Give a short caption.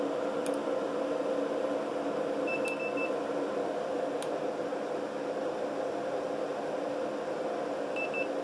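Steady hum and fan noise from two MPP Solar LV5048 off-grid inverters running under a heavy whole-house load.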